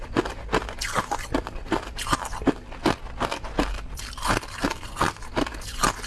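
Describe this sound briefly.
Hard, clear ice cubes being bitten and crunched between the teeth, a fast, unbroken run of sharp cracking crunches picked up close by a clip-on microphone.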